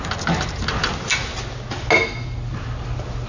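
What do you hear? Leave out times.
Aerosol can of electrical contact cleaner giving a quick series of about six short sprays onto a brake pad wear sensor's wiring connector, wetting its dry seal so the connector will go together. A few sharp clicks follow as the connector is worked and pushed home.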